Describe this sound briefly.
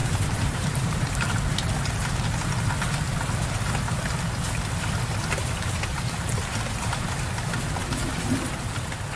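Steady rain falling on a surface, an even hiss of drops with a low rumble underneath.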